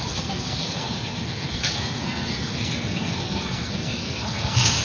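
Outdoor street ambience: a steady background hum with faint bird chirps, and a short burst of hiss about two seconds in and a louder one near the end.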